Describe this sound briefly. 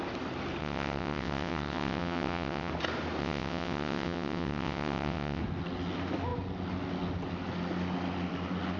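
Boat engine running steadily at a low, even pitch, mixed with wind noise on the microphone and a hiss of water.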